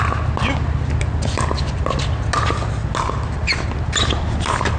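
Plastic pickleball struck by paddles and bouncing on a hard court during a rally: a run of sharp, hollow pops, about two a second.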